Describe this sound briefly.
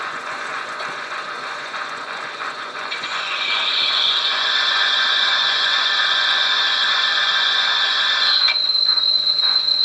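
Trix HO-scale model of an SNCF class 241 A steam locomotive running on a rolling road, its onboard sound decoder playing steam-locomotive sounds through the model's small loudspeaker.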